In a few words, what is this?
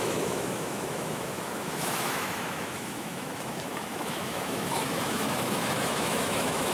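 sea waves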